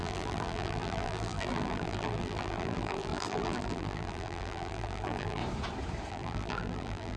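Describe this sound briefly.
Old 480 tractor's diesel engine running steadily, with a few sharp knocks or clatters.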